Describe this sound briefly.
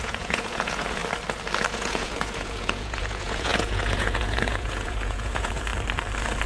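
Ride noise from a moving bike: a steady crackling rattle with fine clicks throughout and a low hum underneath.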